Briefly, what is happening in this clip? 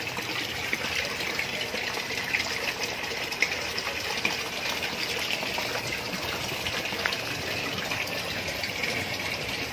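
Water running steadily and splashing into goldfish tanks, with a few faint clicks.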